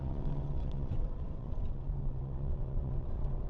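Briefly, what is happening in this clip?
Alfa Romeo 147's engine heard from inside the cabin while it is driven hard around a circuit. The revs climb and drop back several times, over steady road and tyre rumble.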